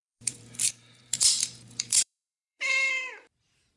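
A quick run of sharp clicks and knocks over a low hum, then about a second later a single short cat meow that dips in pitch at its end.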